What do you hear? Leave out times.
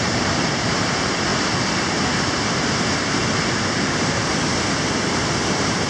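River rapids pouring over rock slabs: a loud, steady rush of churning whitewater.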